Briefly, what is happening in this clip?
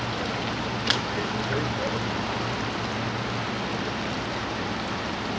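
Steady outdoor hiss over a low, even hum. Both change at edits.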